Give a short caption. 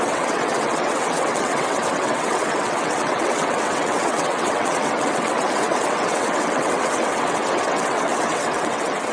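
Fast mountain stream rushing over rocks in a steady, unbroken rush of water.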